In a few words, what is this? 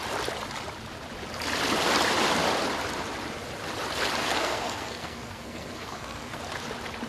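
water waves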